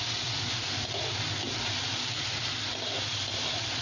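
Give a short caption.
Long beans sizzling in a wok in a shallow pool of water and chilli paste, a steady watery hiss as the liquid cooks off, with light scrapes and taps of a metal spatula stirring against the wok.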